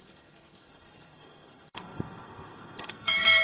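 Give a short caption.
Computerized multi-head embroidery machine running with a steady hum.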